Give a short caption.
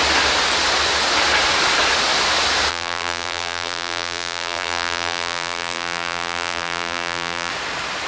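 Passenger train's wheels clicking over rail joints as the coaches pull away into a tunnel, the clicks growing fainter, over a steady hiss of rain.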